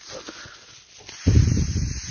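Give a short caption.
Light rustling of cloth.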